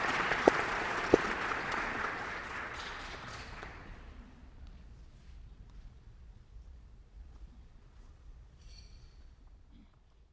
Edinburgh. Church of St Mary. Applause.